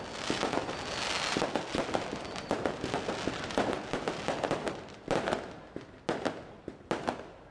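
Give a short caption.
Aerial fireworks going off in rapid volleys of sharp bangs and crackling.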